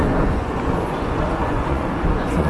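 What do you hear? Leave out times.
Steady, low rumbling outdoor noise with no single clear source.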